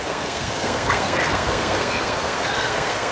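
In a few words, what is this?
ocean waves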